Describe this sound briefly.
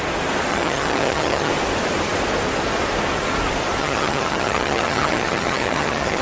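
Steady rushing noise of water, like an underwater ambience.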